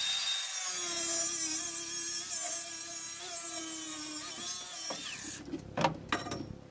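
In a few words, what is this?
angle grinder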